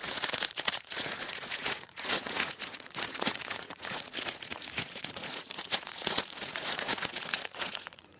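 Plastic ramen noodle packet crinkling and crackling as a hand squeezes it, with the brittle dry noodles inside snapping and crunching, quieter near the end.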